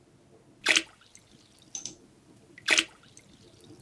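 A drop splashing into water, played back as a recorded sound sample: two short, sharp splashes about two seconds apart, with a much fainter tick between them.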